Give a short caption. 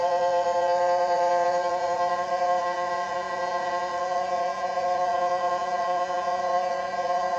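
Countertop vacuum sealer's pump running, drawing the air out of a bag of frozen sweet potato chunks.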